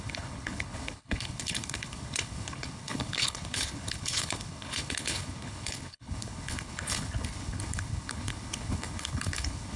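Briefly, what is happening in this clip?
Wood campfire crackling with sharp, irregular snaps and pops, in several short takes joined by abrupt cuts.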